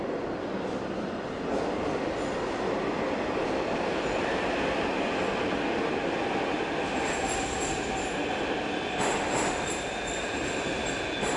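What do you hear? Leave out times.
Kyiv metro train pulling into the station and braking.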